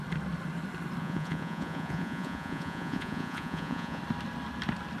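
Model electric locomotive running along the layout with a train of container wagons: a steady motor hum with scattered light clicks from the wheels on the track.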